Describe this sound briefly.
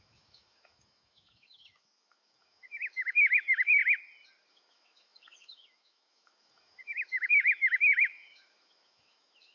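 Rufous-browed peppershrike (pitiguari) singing.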